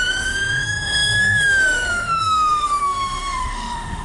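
Emergency vehicle siren wailing, heard from inside a car: a single tone rising over about a second and a half, then falling slowly.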